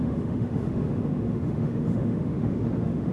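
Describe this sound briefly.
Steady, deep cabin noise of a Boeing 737-700 in its climb-out, heard from a window seat beside the wing: the hum of its CFM56-7B engines blended with airflow over the fuselage.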